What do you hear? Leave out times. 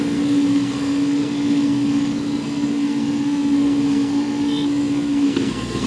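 Diesel engines of a Volvo EC210D crawler excavator and a loaded Tata dump truck running hard together as the excavator's bucket pushes the truck up a steep dirt slope it cannot climb alone.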